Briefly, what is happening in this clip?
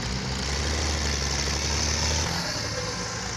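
Diesel tractor engines running under load as the tractors tow, the engine note stepping up and down.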